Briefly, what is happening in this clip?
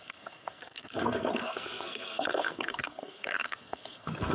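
A diver breathing underwater through a scuba regulator: hissing inhalations and bubbly exhalations.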